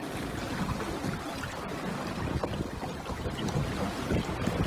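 Choppy lake water splashing and lapping against the hull of a small sailing dinghy, with gusty wind. A louder slap near the end.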